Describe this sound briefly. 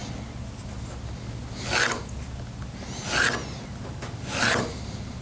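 Pencil scratching on a walnut board.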